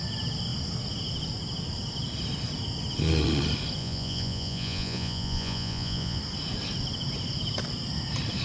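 Insects chirring steadily: a continuous high-pitched buzz with a lower, rapidly pulsing trill beneath it. A brief voice-like sound comes about three seconds in.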